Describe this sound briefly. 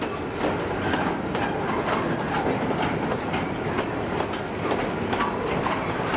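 Freight train of container flat wagons rolling past at close range: steady rumble and clatter of the wagon wheels on the track.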